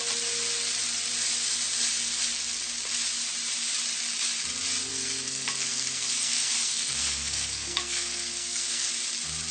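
Fried rice sizzling steadily in a hot wok while a wooden spatula stirs and turns it over, with a few light taps of the spatula against the pan.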